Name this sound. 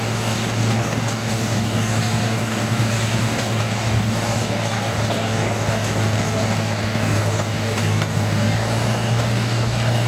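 miniature train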